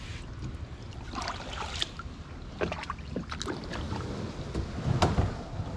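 Shallow muddy creek water sloshing and splashing as feet in flip-flops wade and a kayak paddle blade dips in, a string of irregular splashes with the loudest about five seconds in.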